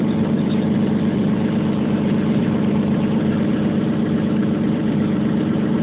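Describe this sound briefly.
Diesel engine of a Volvo 360 excavator idling steadily with an even low hum.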